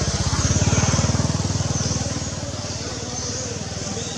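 A motor vehicle's engine running with a fast, even pulse, getting louder about a second in and then slowly fading, as a vehicle passing by would.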